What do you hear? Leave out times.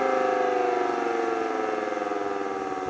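Federal Signal Model 2T two-tone electromechanical siren sounding its noon blast.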